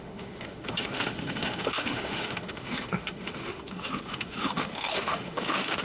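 Crunching of Flamin' Hot Doritos tortilla chips being chewed: irregular, crisp crackles that start about half a second in and come thick and fast, with a couple of louder crunches near the end.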